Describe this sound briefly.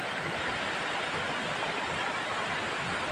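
Steady hiss of wind and rough sea surf on an open beach, even in level, with no distinct events.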